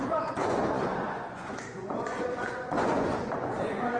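Two heavy thuds on a wrestling ring, the first about half a second in and the second near three seconds, each followed by the boom of a large hall. Voices come through between them.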